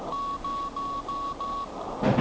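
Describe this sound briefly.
Morse code (CW) from W1AW's code practice transmission received on a ham radio: a steady high beep keyed on and off in dots and dashes over band noise. A few sharp clicks stand out.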